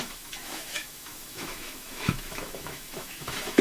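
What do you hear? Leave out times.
Cardboard packaging rustling and scraping as a cardboard insert is pulled out of a hard-drive retail box.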